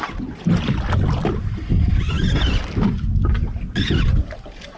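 Wind buffeting the microphone and water noise around an open fishing boat at sea, an irregular low rumble that comes and goes in gusts.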